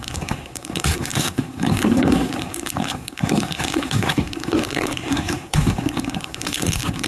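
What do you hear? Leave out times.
Clear plastic packaging crinkling and tearing as toy parts are pulled from their wrapping, with irregular rustles and sharp clicks.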